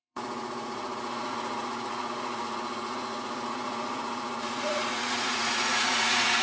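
Bandsaw running with a steady motor hum. A bit past halfway, a louder, harsher hiss builds up as the blade cuts through the thin 24-gauge brass sheet.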